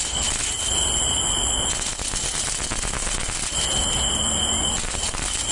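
Bamboo-strip rat call (sun tok) being vibrated, giving a high, shrill squealing in four bursts of about a second each with short gaps between them. This is the lure that imitates a rat's squeal to draw field rats in. A single sharp click falls about three seconds in.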